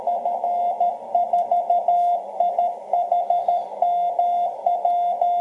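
Morse code received on a shortwave ham transceiver: a single steady beep tone keyed on and off in dots and dashes over a narrow band of receiver hiss.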